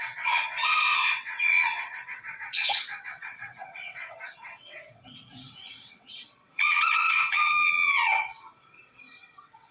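A Millefleur Booted Bantam rooster crows once, a loud crow of under two seconds that starts about six and a half seconds in, holds one pitch and drops off at the end. Before it, small birds chirp over and over, with a louder flurry of calls early on.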